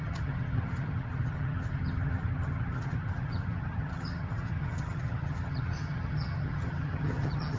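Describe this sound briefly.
Outdoor ambience: small birds chirping briefly now and then over a steady low rumble.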